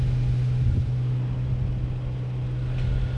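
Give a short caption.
A car driving on a road: a steady engine and tyre hum over a low rumble of wind on the microphone.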